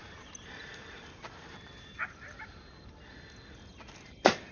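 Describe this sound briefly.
A man sobbing and gasping in short, broken bursts, after a couple of sharp knocks.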